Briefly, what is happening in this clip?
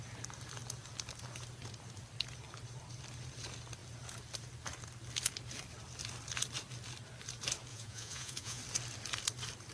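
Pink slime mixed with foam beads squeezed and kneaded by hand, giving faint, irregular crackling and popping as the beads crunch.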